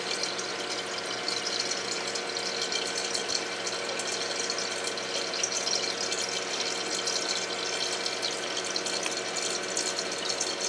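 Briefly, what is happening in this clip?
Reef aquarium's running water: steady splashing and trickling from the tank's circulation.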